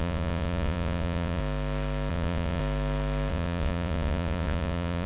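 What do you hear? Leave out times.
Steady electrical mains hum with a stack of even overtones, unchanging throughout, picked up on the recording. A couple of faint ticks sit on top of it.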